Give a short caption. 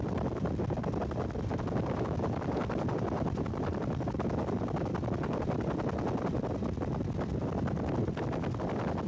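Helicopter in flight heard from inside the cabin: loud, steady rotor and engine noise with a fast, dense rattling chop.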